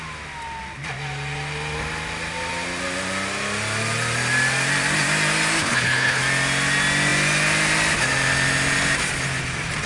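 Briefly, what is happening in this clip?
Radical RXC's engine heard from the cockpit on track: the engine note falls under braking and downshifting.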